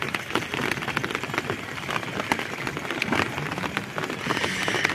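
Rain pattering on pond water: a steady haze of many small drip-like ticks.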